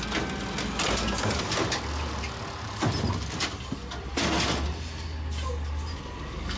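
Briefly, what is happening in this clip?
Automated side-loader garbage truck working a pickup: the diesel engine runs steadily under its hydraulic arm as it grabs, lifts and empties a cart, with repeated clanks and bangs of the cart and arm.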